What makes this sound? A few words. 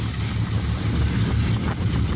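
locomotive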